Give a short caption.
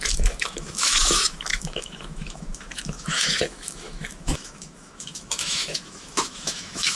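A man eating rice and cabbage curry from a spoon close to the microphone, with wet chewing and mouth sounds and many short clicks of the spoon against his plate.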